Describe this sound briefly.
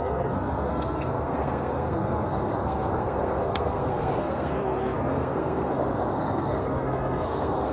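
Greylag geese calling with a few short honks.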